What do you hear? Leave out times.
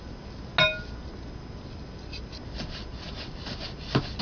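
Kitchen knife chopping cabbage on a cutting board.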